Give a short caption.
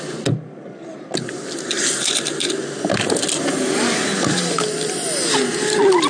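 Plastic dashboard trim being handled and fitted back into place: scattered clicks and knocks of hard plastic.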